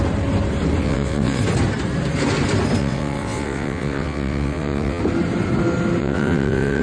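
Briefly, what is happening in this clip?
Automated side-loader garbage truck at work: the diesel engine runs steadily under the hydraulic arm as it lifts and empties a trash cart, with several sharp knocks from the cart and arm.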